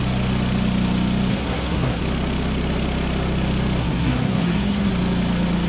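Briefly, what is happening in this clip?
Woodland Mills HM126 portable bandsaw mill cutting a pine log: its gasoline engine runs under load while the band blade saws through the wood.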